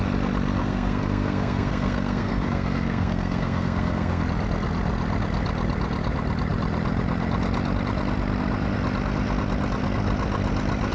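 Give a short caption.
Oliver row-crop tractor engine running steadily while pulling a plow.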